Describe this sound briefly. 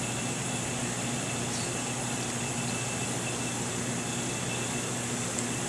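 Steady machinery hum over an even hiss, unchanging.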